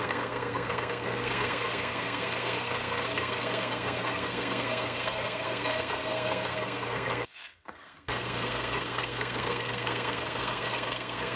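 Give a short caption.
A few scattered knocks and scrapes of a wooden board being handled and marked by hand.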